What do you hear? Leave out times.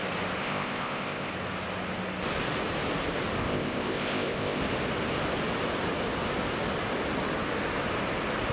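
Ocean surf breaking and washing up a sandy beach: a steady, unbroken rush of waves and foam.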